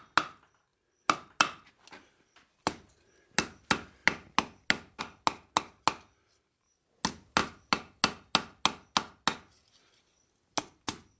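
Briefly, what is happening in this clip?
Hand hammer striking a red-hot steel bar on an anvil while rounding the ball end of a forged rope cleat.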